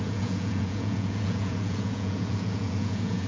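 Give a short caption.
Steady low mechanical hum from a kitchen appliance's motor or fan running continuously.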